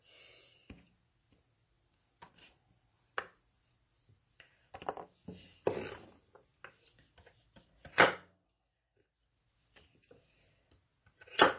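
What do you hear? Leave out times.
Kitchen knife slicing carrots on a cutting board.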